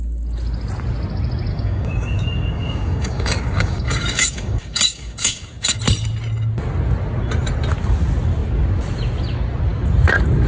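Five sharp metal clinks about half a second apart, then a single louder clank with a short ring near the end: a steel grill post and its fittings being set up at a fire pit.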